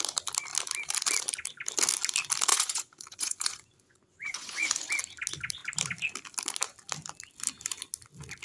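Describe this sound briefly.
Thin plastic snack wrappers crinkling as they are handled and squeezed, in bursts with short pauses between, with a few short high chirps here and there.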